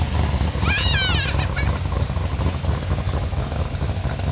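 Classic American cars rolling past at low cruising speed, their engines running with a steady deep low rumble. About half a second in, a brief high warbling whistle-like sound cuts over the engines.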